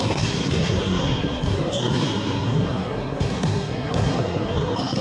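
Volleyball struck by players' hands and forearms during a rally, several sharp slaps ringing in an echoing sports hall, with short high squeaks from shoes on the gym floor about two seconds in and near the end.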